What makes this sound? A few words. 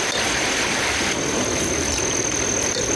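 puppies eating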